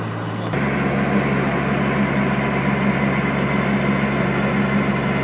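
Engine of a truck-mounted borewell drilling rig running steadily. About half a second in, the sound turns abruptly louder, with a deeper, fuller hum that then holds steady.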